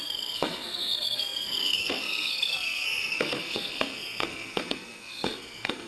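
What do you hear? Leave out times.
Fireworks.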